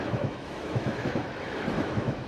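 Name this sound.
electric train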